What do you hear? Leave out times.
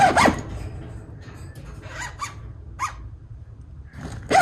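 Budgerigar giving its zipper mimicry.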